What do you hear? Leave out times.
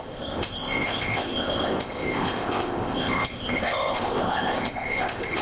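Automatic bag packing machinery running: a dense, continuous mechanical clatter of rapid strokes and knocks.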